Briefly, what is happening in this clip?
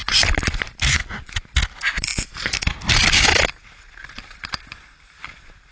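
Skis and gear scraping and crackling on crusty snow in a tight, branchy ski chute.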